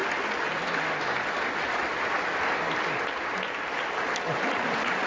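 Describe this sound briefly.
Sustained applause from a large audience of legislators filling a big chamber.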